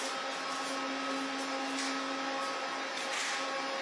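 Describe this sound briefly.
Scarborough RT train car, heard from inside.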